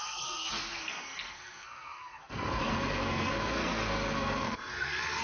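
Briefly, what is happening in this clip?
Ryobi circular saw cutting through a wooden 1x2 strip, its motor winding down with a falling pitch as the cut ends.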